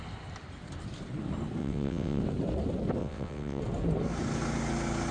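Woodland Mills HM122 portable sawmill's small gas engine running, rising about three and a half seconds in to a steady, higher-speed run that drives the band blade.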